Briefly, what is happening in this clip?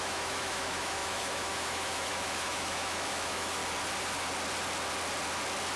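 Newly drilled hot-water well blowing out steam and hot water at the rig: a steady, very loud rushing hiss that overloads the recording.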